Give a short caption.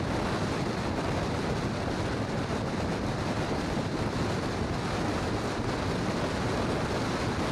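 Loud, steady wind and road noise from a vehicle travelling at highway speed, with wind rushing over the microphone.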